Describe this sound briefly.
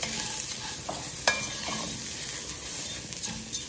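A wooden spoon stirring and scraping rice, onion and carrots in an enamelled cast-iron Dutch oven, with a faint sizzle as the rice toasts in hot oil.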